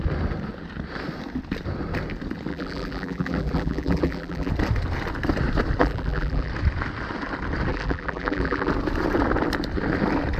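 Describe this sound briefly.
Mountain bike riding fast down a rocky, gravelly trail: tyres crunching and skittering over loose stones, with many sharp clicks and rattles from the bike over the bumps.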